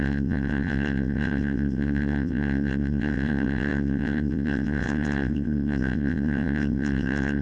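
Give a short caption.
Steady engine and tyre noise inside a moving car, picked up by a windscreen-mounted dashcam, with a steady high whine and frequent small clicks or rattles over it.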